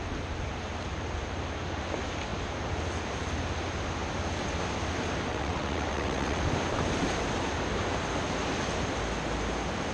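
Whitewater rapids rushing steadily around a moving raft, an even wash of river noise with no distinct events.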